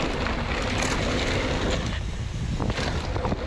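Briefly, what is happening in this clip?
Wind rushing over the camera microphone and a mountain bike's tyres running fast over a dry dirt trail.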